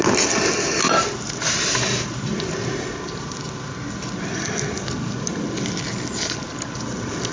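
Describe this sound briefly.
Gloved fingers squeezing exhaust assembly paste from a tube and smearing it around the inside of a motorcycle silencer's metal inlet sleeve: faint squishing and rubbing.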